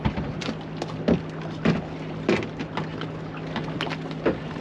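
Irregular sharp knocks and clatter from a landing net and a freshly caught bass being handled on a small boat's deck, over a steady low hum.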